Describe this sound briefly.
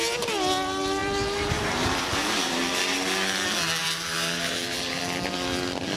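Small-displacement drag motorcycles accelerating hard down the strip at full throttle. The engine pitch climbs through each gear and drops sharply at the shifts.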